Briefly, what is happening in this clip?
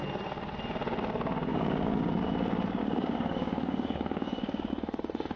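PZL W-3 Sokol twin-turboshaft helicopter flying display manoeuvres, its main rotor beating steadily over a thin, steady high turbine whine.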